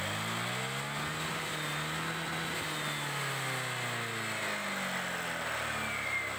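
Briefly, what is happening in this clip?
Honda Vario 125 scooter's liquid-cooled single-cylinder engine idling and being revved by hand on the throttle.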